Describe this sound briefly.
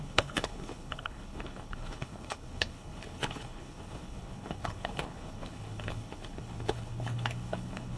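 Origami paper crackling and snapping in sharp, irregular clicks as fingers crease and press the folds.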